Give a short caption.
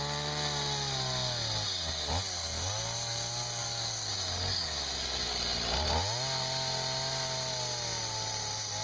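Chainsaw running at speed.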